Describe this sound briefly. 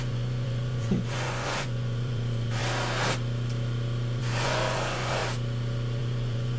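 Baldor 1800 rpm bench buffer running with a steady motor hum while a straight razor is polished on its unsewn cloth wheel loaded with red rouge.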